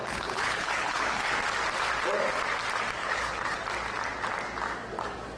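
An audience applauding, a dense patter of many hands clapping that dies away near the end.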